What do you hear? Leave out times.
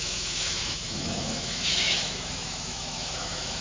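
Carpet extraction wand drawing water and air out of a carpet, a steady hissing suction. The sound breaks off and changes character at cuts between shots.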